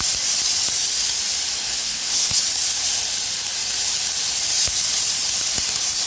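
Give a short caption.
Pressure-washer jet hissing steadily as it blasts across wet concrete, stripping off the slippery algae film.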